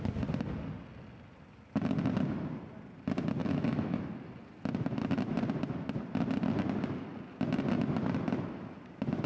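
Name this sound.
fireworks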